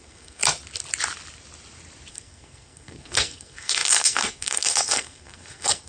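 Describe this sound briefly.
Hands squeezing and kneading glossy slime, giving an irregular run of sharp, wet pops and crackles, sometimes in quick clusters.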